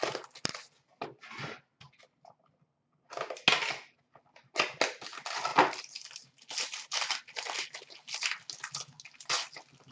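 A sealed hockey card box and its wrapper being torn open and the cards handled: irregular tearing, crinkling and rustling, with a short quiet pause about two and a half seconds in and steady rustling through the second half.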